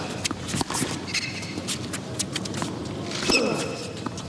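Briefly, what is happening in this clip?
Tennis rally on a hard court: sharp racket strikes on the ball and ball bounces.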